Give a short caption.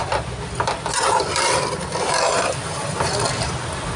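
Metal spatula stirring pieces of pork offal in thick sauce in a pot.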